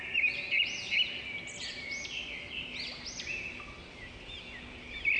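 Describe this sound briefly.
Birds chirping.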